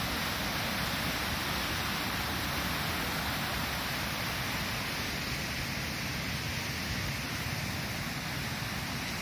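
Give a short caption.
River water rushing over the low weir at Balmuri Falls in a steady, even rush.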